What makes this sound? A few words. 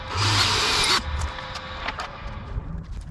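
cordless drill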